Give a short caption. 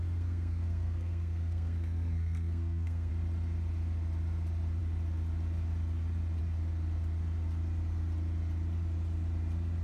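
Polaris Ranger Diesel's Kohler 1028 cc three-cylinder diesel engine running at a steady speed as the vehicle drives, heard from inside the cab as an even low drone.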